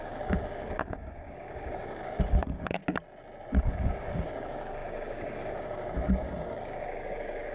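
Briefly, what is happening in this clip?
Boat motor running steadily, heard underwater through a submerged camera housing, with a few sharp knocks.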